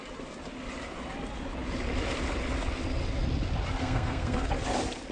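Wind rushing over a chest-mounted camera's microphone and tyres rolling on a dry dirt singletrack as a mountain bike descends. The rush grows louder about two seconds in, and the bike knocks over bumps a couple of times near the end.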